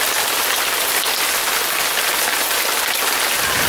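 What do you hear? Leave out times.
Heavy rain and hail pelting down: a dense, steady hiss dotted with many sharp ticks of hailstones striking.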